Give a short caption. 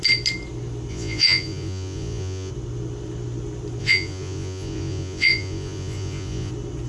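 Light, ringing clinks of a small hard object on dishware, about ten of them at irregular intervals, each ringing at the same pitch. A steady low hum runs underneath.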